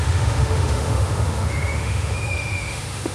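Steady rush of an indoor water curtain pouring down from a ceiling ring, with a low rumble beneath it. A faint high tone rises for about a second near the middle.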